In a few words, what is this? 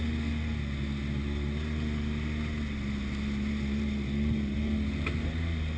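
UTV engine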